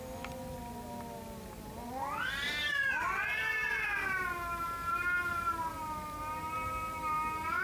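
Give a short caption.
Two domestic cats yowling at each other in a face-off: long, drawn-out, wavering caterwauls, the threat calls of rival cats squaring up to fight. A quieter, lower yowl comes first.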